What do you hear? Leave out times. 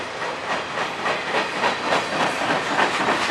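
Freight cars rolling past close by: steel wheels clicking rapidly over rail joints over a steady rumble.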